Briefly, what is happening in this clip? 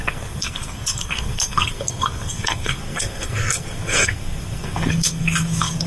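Gum chewing close to the microphone: an irregular, continuous run of small mouth clicks.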